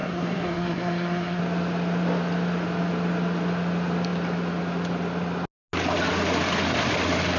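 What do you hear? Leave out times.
Water sloshing and splashing as a tightly packed group of nurse sharks jostles in the shallows.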